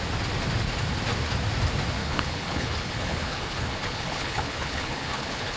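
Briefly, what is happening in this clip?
Steady hiss of rain.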